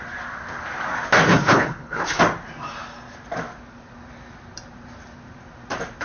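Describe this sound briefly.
Skateboard wheels rolling on a carpeted floor, rising as the board approaches.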